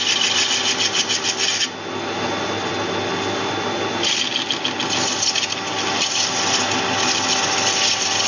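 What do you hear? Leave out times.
Metal lathe cutting hardened bearing steel with a chipped indexable insert: a harsh scraping cut over the lathe's steady running hum.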